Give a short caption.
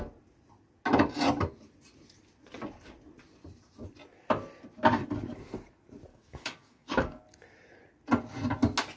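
Sheet steel being handled and worked on a bench: irregular short bursts of scraping and rattling metal, with pauses in between.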